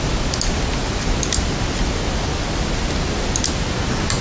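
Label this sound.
computer mouse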